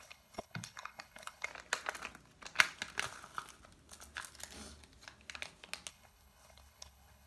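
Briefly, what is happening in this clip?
Plastic sheet-mask packet crinkling as it is handled and torn open.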